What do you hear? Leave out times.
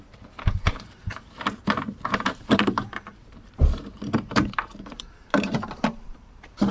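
A plastic water container being handled and shifted inside a cabinet hatch in a campervan's kitchen unit: a run of irregular knocks, clunks and rattles.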